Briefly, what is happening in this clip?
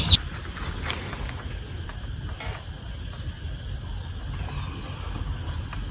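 Insects trilling, a steady high-pitched drone.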